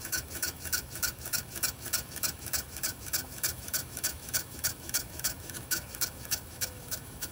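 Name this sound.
servo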